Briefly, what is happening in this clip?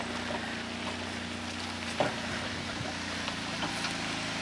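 Toyota Land Cruiser 80-series engine running at low revs as the truck crawls over rock towing a trailer, its pitch rising and falling with the throttle. It grows louder as the truck passes close and fades as it drives away.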